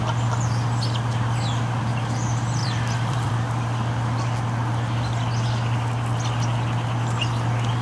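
Birds calling in short, frequent chirps over a steady low hum.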